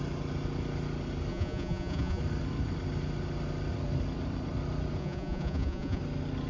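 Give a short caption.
Volvo EC60E compact excavator's diesel engine running steadily.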